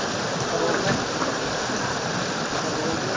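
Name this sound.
ambient noise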